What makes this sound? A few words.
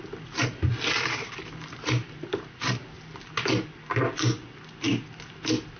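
slime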